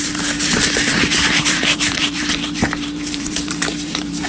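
Gloves being pulled on by hand: rustling with many small irregular clicks and snaps, busiest about a second in, over a steady low hum.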